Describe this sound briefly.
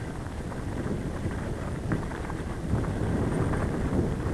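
Heavy wind buffeting on the microphone with constant crackling and knocking from a camera jolting along a rough dirt track on a moving mountain bike.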